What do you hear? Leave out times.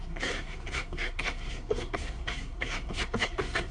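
Steel spatula scraping and smoothing waterproofing paste over a fabric sealing sleeve on a wall.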